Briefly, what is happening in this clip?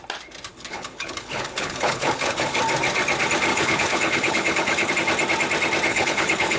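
Ricoma embroidery machine stitching at speed, a dense, fast run of needle strokes tacking down chunky chenille yarn.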